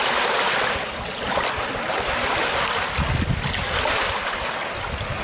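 Ocean waves washing in: a steady rush of surf that swells about half a second in and again around three and a half seconds in.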